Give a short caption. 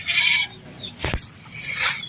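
Goats bleating faintly now and then.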